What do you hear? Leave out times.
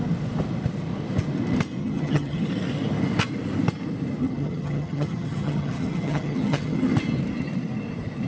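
Passenger train coaches rolling past close by: a steady rumble of wheels on rails, with scattered clicks and knocks as the wheels cross rail joints.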